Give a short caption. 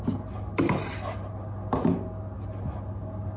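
Kitchen clatter.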